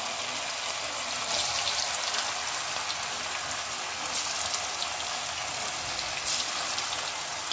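Rice fritters deep-frying in a wok of hot oil, a freshly added batch: a steady crackling sizzle with a few sharper pops.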